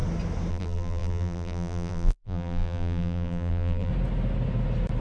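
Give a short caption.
Semi truck's diesel engine running, heard from inside the cab, with a steady light ticking from the turn signal for much of the time.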